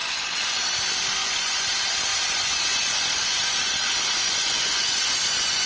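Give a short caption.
Handheld electric power tool switched on. Its motor spins up with a quick rising whine.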